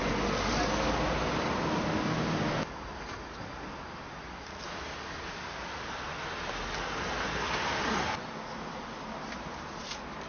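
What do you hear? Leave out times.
Steady street traffic noise from passing road vehicles.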